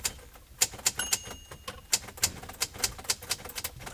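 Manual typewriter being typed on: a quick, uneven run of sharp key strikes, several a second.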